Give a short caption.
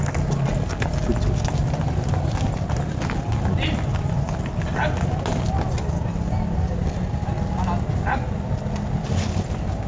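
Footsteps of a group running on bare earth, scattered short scuffs and thuds over a steady low background rumble and faint voices.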